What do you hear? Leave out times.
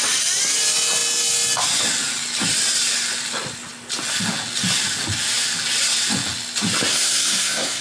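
Toy remote-control helicopter's small electric rotor motors whining in bursts, the pitch rising and falling as the throttle changes. Its spinning blades clatter against the carpet while the helicopter lies on its side.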